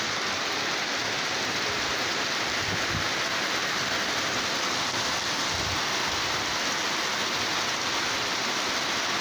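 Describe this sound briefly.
Steady rain falling on a street, a continuous even hiss.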